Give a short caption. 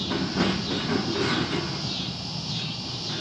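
Loud, high-pitched insect chorus drone that pulses in a steady rhythm, with a few scattered knocks.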